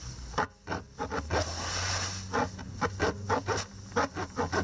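Spiral rasp from a tubeless tyre-plug kit being worked in and out of a puncture in a car tyre's tread: a quick run of short rubbing strokes, about four or five a second from about halfway through. A steady low hum sits underneath from about one and a half seconds in.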